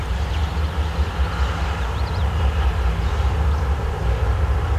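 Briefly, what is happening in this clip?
Canadian Pacific diesel locomotives, led by a GE AC4400CW, running under load with a deep, steady engine drone as a freight train approaches.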